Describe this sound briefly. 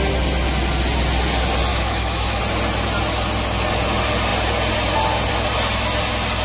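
Engine-driven high-pressure drain jetter running steadily, its engine humming under the hiss of water jetting from the nozzle.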